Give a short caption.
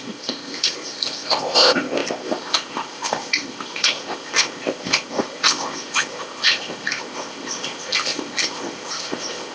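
A person eating rice and curry by hand, close-miked.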